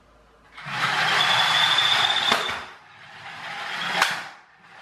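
Clockwork toy car's wound-up spring motor and gears whirring with a steady high whine as it runs across a hard floor, then two sharp knocks about a second apart near the end as it crashes into the kitchen cabinet plinth.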